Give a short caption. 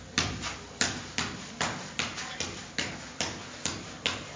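Soccer ball being juggled.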